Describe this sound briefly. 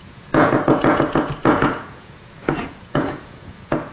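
Chef's knife chopping and mincing garlic cloves by hand on a board. First a few separate sharp knocks.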